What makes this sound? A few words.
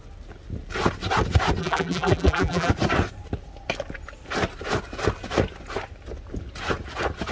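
rubbing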